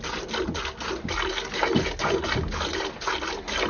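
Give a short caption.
Milk jets squirting into a metal pail as a cow is hand-milked.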